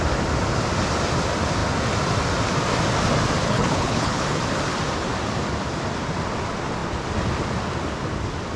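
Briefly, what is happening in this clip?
Sea surf washing onto a rocky shore, a steady rush that swells and eases, with wind buffeting the microphone.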